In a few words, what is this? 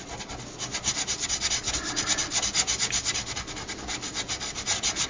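felt-tip pen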